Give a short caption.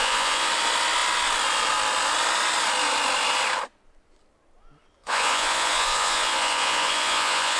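Harbor Freight 14-inch cordless electric chainsaw cutting into a large log: a steady motor whine with the chain rasping through wood, its pitch rising and falling as the chain bites.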